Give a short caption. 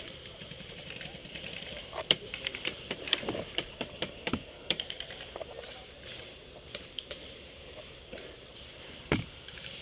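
Sporadic sharp pops and taps of airsoft gunfire and pellet hits in an ongoing skirmish.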